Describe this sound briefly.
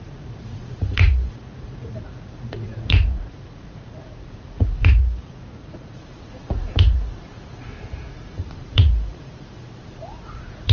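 Diamond-painting drill pen pressing resin drills onto the sticky canvas.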